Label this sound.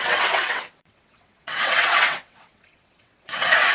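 hoe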